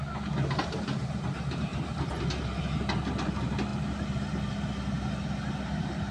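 Diesel engine of a Hyundai crawler excavator running steadily while the boom and bucket swing, with a few short knocks.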